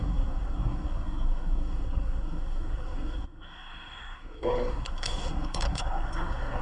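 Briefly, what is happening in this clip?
Road and engine rumble from a moving car heard through a dash camera.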